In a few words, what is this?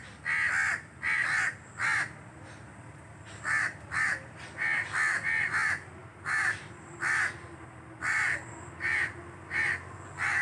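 crow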